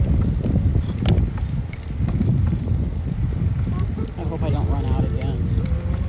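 Wind buffeting the microphone while riding an electric bicycle along a street: a constant, uneven low rumble, with a brief voice murmur near the end.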